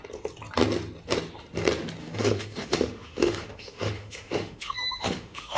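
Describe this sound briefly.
Hard clear ice being bitten and chewed up close: a dense, continuous run of sharp cracks and crunches.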